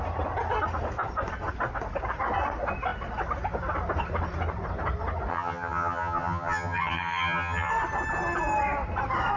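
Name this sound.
rooster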